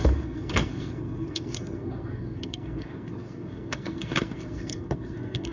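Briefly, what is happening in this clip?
Plastic popsicle molds being handled on a countertop.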